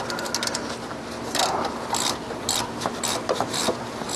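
A ratchet wrench clicking as it loosens the banjo bolt on the turbocharger oil line. It starts with a quick run of ticks, then gives separate short rasping strokes.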